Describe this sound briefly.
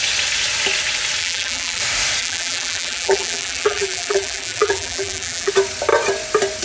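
Ground chili paste for sambal bawang dropped into very hot oil in a wok.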